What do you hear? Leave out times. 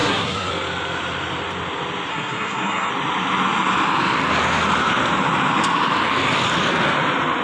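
Road traffic: motorcycles and a motorcycle tricycle running close by with a steady low engine hum.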